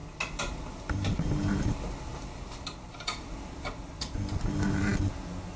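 Small irregular clicks and taps of the metal hooks on a Bos Model Claw model holder being adjusted by hand and with a small screwdriver. Twice, about a second in and near five seconds in, a short low hum sounds under the clicks.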